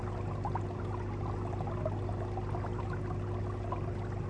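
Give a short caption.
Steady underwater ambience: a faint crackling, fizzing water noise over a low steady hum.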